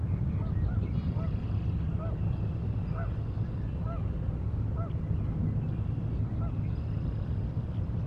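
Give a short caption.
Birds calling, many short repeated calls with honking among them, over a steady low rumble.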